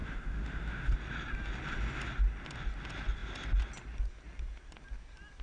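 Wind buffeting a helmet-mounted camera's microphone while a horse canters, with the uneven thuds of its hooves and movement on the arena surface.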